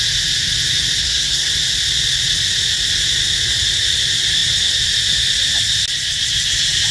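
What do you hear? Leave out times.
Steady chorus of insects: a continuous high-pitched buzzing drone that holds even, without breaks.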